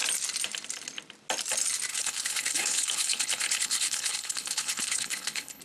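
Keys on a carabiner jingling and clinking as they are shaken. There is a sharp clatter at the start, a brief pause about one and a half seconds in, then quick, steady jingling.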